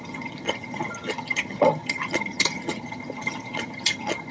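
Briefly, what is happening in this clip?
Close-up eating sounds: wet chewing and mouth clicks over a faint steady hum.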